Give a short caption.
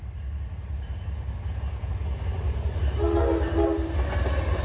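Amtrak passenger train passing, hauled by a diesel locomotive.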